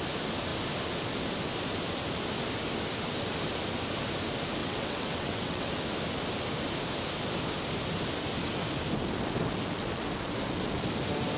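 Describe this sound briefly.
Waterfall and whitewater rapids rushing.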